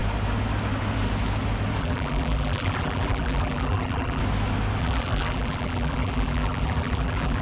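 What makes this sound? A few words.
machine hum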